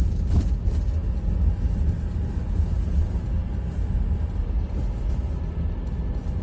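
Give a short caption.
Steady low rumble of a car on the move, its engine and tyres on a snow-covered road.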